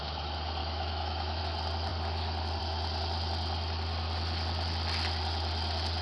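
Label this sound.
truck engine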